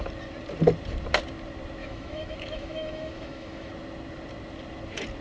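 Boat-deck sounds while a fish is fought and netted: a steady hum, with a few sharp knocks and clicks about a second in and again near the end.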